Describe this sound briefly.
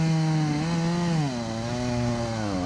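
Two-stroke chainsaw running at high revs while cutting into a tree near its base, its pitch sagging and recovering over and over as the chain bites into the wood.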